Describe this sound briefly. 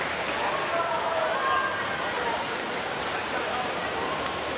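Steady wash of splashing from swimmers racing freestyle, mixed with crowd noise.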